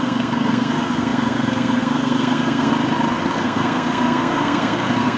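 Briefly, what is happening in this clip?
Off-road enduro motorcycle engine running under varying throttle, its level swelling and easing.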